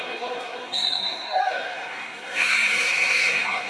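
Basketball gym: crowd voices and the ball bouncing on the hardwood, with a short shrill referee's whistle about a second in, then a louder, longer whistle blast near the end as the official stops play.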